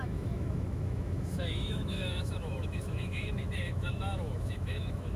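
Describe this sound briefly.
A car's engine and tyres giving a steady low rumble, heard from inside the cabin while driving along a road, with voices talking intermittently over it.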